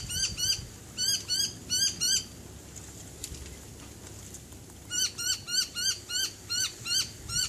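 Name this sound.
animal call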